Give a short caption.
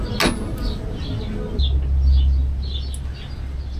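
Hand disassembly of a portable power station: plastic knocks and metal clinks as the screwdriver and screws are handled and the plastic top cover is lifted off.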